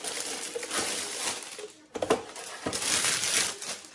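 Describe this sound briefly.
Clear plastic packing bag rustling and crinkling as it is pulled off a robot vacuum.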